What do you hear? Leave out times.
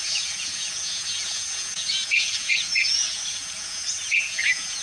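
Small birds calling in a regular repeating pattern.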